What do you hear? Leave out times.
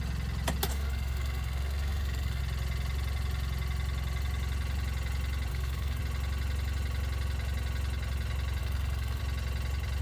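Vehicle engine running steadily.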